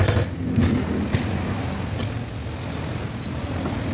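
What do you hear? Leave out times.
Screwdriver and metal parts clicking and clattering against an alternator's aluminium housing as the screws around its rear bearing are worked loose.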